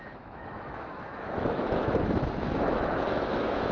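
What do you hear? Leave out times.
Airflow buffeting the microphone of a head-mounted camera under a paraglider in flight.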